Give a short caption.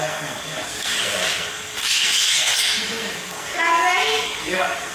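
Radio-controlled monster trucks racing on a concrete floor.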